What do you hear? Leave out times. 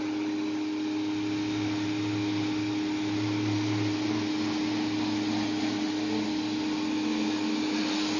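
A pressure washer running with a steady hum, and the hiss of its water jet spraying the house siding.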